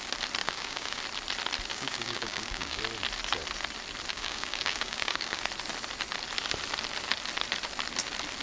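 Light rain pattering on the fabric of an ice-fishing tent: a steady hiss full of small, dense ticks.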